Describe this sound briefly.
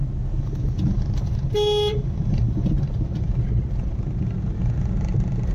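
Steady low engine and tyre rumble inside a moving car's cabin.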